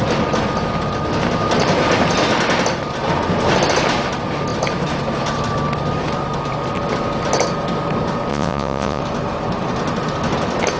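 Inside a moving double-decker bus: the diesel engine's hum and road noise, with frequent rattling clicks from the body and fittings and a thin steady whine.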